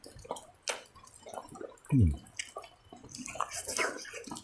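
A person chewing food with the mouth open: wet lip-smacking and sticky mouth clicks. About one and a half seconds in comes a short, low sound falling in pitch, the loudest moment.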